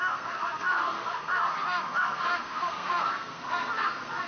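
A large flock of crows cawing, with many harsh calls overlapping without a break.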